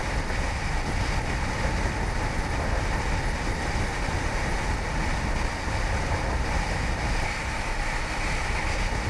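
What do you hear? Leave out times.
Steady rushing wind noise on a helmet-mounted mic with a Kawasaki ZX-10R's inline-four engine running underneath at riding speed.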